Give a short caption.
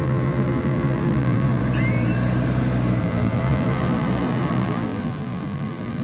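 Diesel engine of a JCB backhoe loader running steadily and growing louder as the machine approaches.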